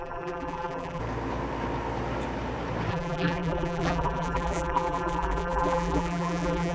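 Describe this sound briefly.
Tracked excavator's diesel engine running at a steady speed, with a few faint knocks over it.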